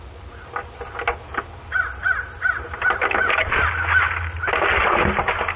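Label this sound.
crow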